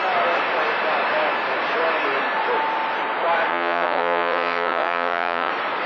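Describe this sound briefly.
CB radio receiving long-distance skip on channel 28: a dense bed of static with faint, garbled voices too weak to make out, and short steady whistling tones at several pitches coming and going.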